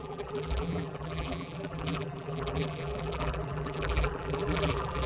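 Farmtrac 60 tractor's diesel engine running under load as it pulls against a second tractor chained to it in a tug-of-war. A steady drone with a light rapid clatter, growing slowly louder.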